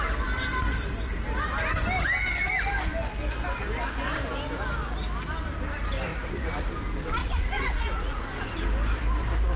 Treptower Str., Berlin - playground
playground ambience at Treptower Strasse. this recording is part of a sonic exploration of the area around the planned federal motorway A100.
(SD702 DPA4060)